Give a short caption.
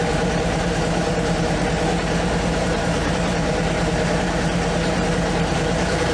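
Mopar 408 stroker small-block V8 idling steadily early in its first run in the truck.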